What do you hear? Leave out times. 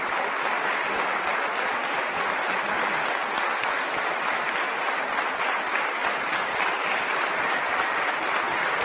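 Audience applauding steadily in a concert hall.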